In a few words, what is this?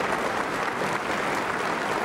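audience applause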